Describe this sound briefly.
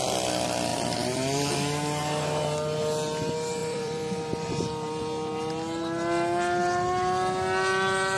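Motor of a radio-controlled Corsair model plane in flight, with a steady buzzing note.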